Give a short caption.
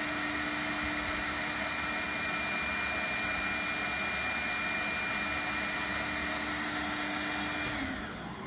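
Alfa CNC woodworking machine running its cutting head with the dust extraction on: a loud, steady machine noise with a thin high whine.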